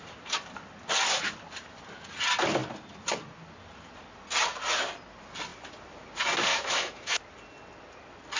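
A shovel digging into loose sand and tipping it into a wheelbarrow: a faint run of short scrapes and pours, about one a second.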